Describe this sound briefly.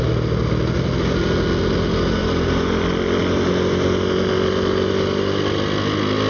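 Honda 110 cc single-cylinder four-stroke underbone motorcycle with a Tsukigi aftermarket exhaust, running under steady throttle while riding.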